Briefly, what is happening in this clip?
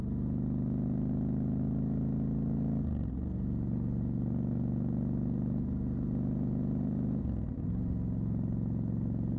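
Triumph Scrambler 1200 XC's 1200 cc parallel-twin engine under way.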